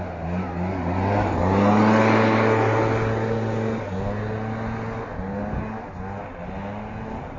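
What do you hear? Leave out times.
Small petrol engine of lawn-care equipment running steadily.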